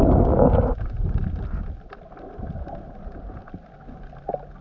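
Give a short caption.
Underwater sound picked up by an action camera on a diver.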